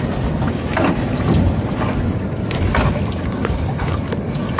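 Irregular splashes, drips and knocks over a low rumble as a gill net is hauled by hand from the sea into a small boat.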